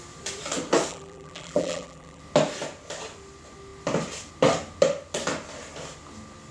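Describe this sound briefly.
Spatula knocking and scraping against the tub and piping bag as whipped cream is scooped into the bag.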